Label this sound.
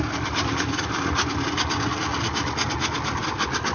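outboard motor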